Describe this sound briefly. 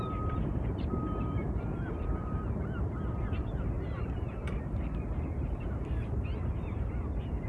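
Many birds calling over and over, with short irregular calls, above a steady low rumble.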